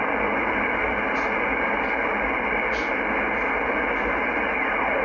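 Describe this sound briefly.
Yaesu FTdx10 shortwave receiver putting out steady hiss and static in upper sideband while being tuned across the 19-metre band. Whistles glide up and down in pitch as the dial passes signals.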